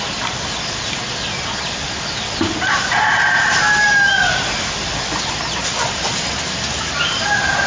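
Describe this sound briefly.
Roosters crowing.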